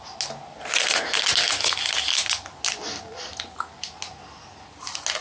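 A chocolate bar's plastic wrapper crinkling as the bar is held in it and bitten, with crunchy bites into the wafer-and-cereal Lion bar. There is a dense run of crackling about half a second in, scattered clicks after, and another short burst near the end.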